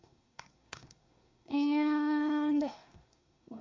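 A woman's voice holding one steady sung or hummed note for about a second, dropping in pitch as it ends, with a few light clicks before it.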